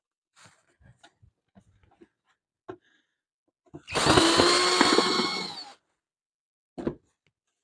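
Cordless drill-driver running for about two seconds near the middle at a steady pitch, backing out a screw that holds a scooter's headlight, with a few light clicks of handling before and after.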